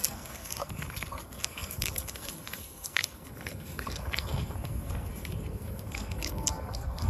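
Cat chewing dry kibble: a fast, irregular run of small crisp crunches. A low rumble grows louder in the second half.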